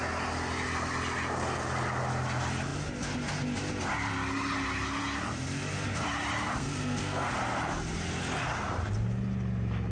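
Dodge Ram 2500 pickup doing a burnout: the engine revs hard, its pitch rising and falling, while the spinning rear tyres screech in repeated bursts.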